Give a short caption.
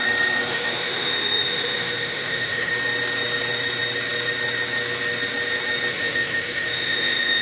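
Electric stand mixer with a wire whip beating mashed potatoes in a steel bowl.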